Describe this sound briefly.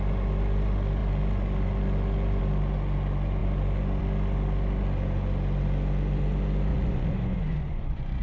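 ATV engine revving up and down as it pushes through mud and water.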